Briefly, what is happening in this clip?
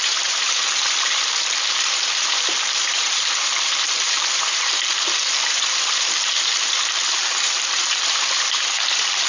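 Flour-coated chicken wings deep-frying in hot oil: a steady, dense sizzle with scattered small crackles and pops.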